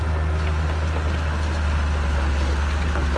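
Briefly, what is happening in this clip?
Heavy diesel engine of earthmoving equipment running steadily with a deep drone, the pitch drifting slowly up and down, and a couple of sharp knocks.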